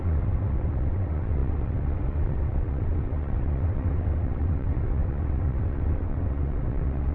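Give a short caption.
Steady road and engine noise inside a moving car's cabin at highway speed, with a strong low drone.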